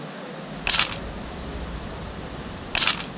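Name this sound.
camera shutter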